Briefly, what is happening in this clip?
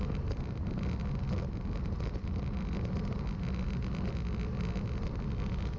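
Loud, steady wind rush buffeting the microphone of a camera moving at road speed, a dense low rumble without a clear engine note.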